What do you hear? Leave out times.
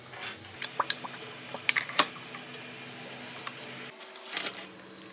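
Hard plastic clicking and clacking as 3D-printed plastic parts are handled, folded and snapped together by hand, with a low steady hum underneath.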